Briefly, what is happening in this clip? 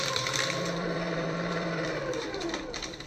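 Electric paper shredder running and cutting paper.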